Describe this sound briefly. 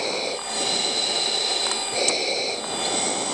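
Single-engine F-16 fighter jet in flight, heard from the cockpit: a steady rush of jet engine and airflow.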